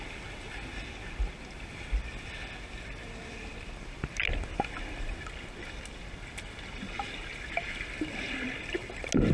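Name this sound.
swimmer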